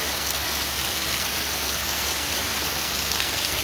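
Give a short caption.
Heavy rain pouring onto paved ground and standing water, a steady dense hiss.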